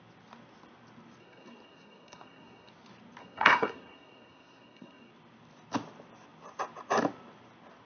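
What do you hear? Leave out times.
A cardboard shipping box being opened by hand: a scattered series of short rips and scrapes of packing tape and cardboard, about seven in all.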